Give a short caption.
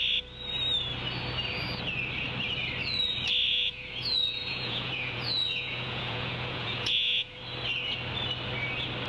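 Songbirds chirping and singing in the surrounding trees: a busy chorus of high-pitched calls, with many short falling chirps.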